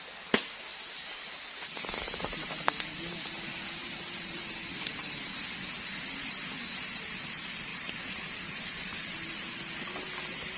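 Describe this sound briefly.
Rainy night forest ambience: a steady high-pitched drone over a soft hiss of drizzle.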